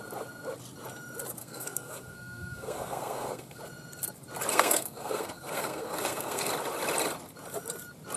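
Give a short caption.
Scale RC 4x4 crawler truck's electric motor and drivetrain whining in stop-start pulls, with the tyres and a towed log trailer crunching over loose dirt and small stones.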